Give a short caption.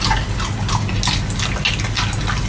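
Puppy chewing and crunching frozen chicken bones: faint, irregular clicks and cracks from teeth on bone and ice.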